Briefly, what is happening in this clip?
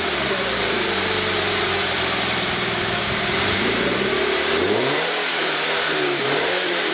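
Toyota 86 2.0-litre flat-four engine breathing through a Zeta Performance aftermarket catback exhaust. It idles steadily.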